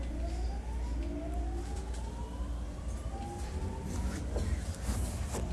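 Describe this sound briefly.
JR East 209 series electric train heard from inside a motor car: a steady low rumble.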